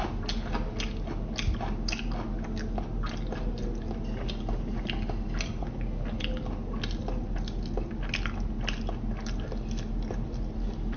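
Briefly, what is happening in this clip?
Close-up mouth sounds of a man chewing mutton biryani: irregular wet clicks and smacks, a few sharper than the rest, over a steady low hum.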